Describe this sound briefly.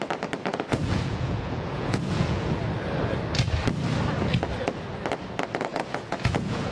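Fireworks display.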